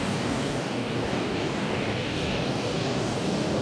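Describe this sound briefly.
Sea surf washing in: a steady rushing that swells and eases, with wind on the microphone.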